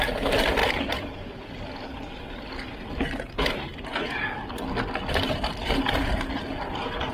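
A mountain bike being ridden along a dirt trail: tyres rolling over dirt and a fast, steady mechanical ticking like a freewheel hub coasting, with wind noise on the camera's microphone. The sound drops out briefly just after the start, then comes back louder.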